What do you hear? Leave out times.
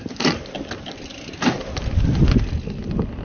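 Mountain bike setting off down a dirt singletrack: tyres rolling over dirt.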